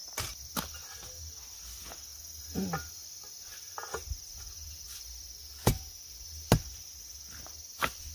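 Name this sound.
hoe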